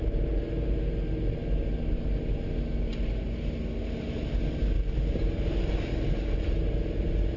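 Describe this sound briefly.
A vehicle engine running steadily as it drives over a rough dirt track, heard from inside the cabin: a constant engine hum over a low rumble of tyres and suspension on the ruts.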